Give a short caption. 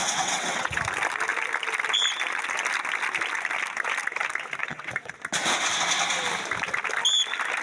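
Crowd of watching students clapping and cheering.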